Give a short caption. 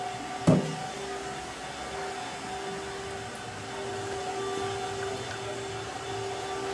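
A steady mechanical hum with a held mid-low tone, a motor or air-handling machine running without change.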